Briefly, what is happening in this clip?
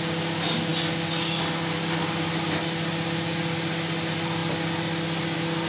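ASDA George Home 800-watt microwave oven running at its 700-watt standard setting with food inside: a steady electrical hum over constant fan noise.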